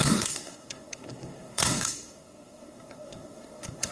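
Fluke D814 spring-loaded impact punch-down tool with a 110 blade firing on a patch panel: four sharp snaps in two close pairs about a second and a half apart. Each impact seats a wire in the 110 block and cuts off the excess.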